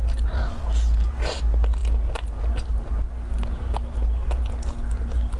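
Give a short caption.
Close-up biting and chewing of a flaky pastry: many crisp crackles and crunches with wet mouth sounds, over a steady low hum.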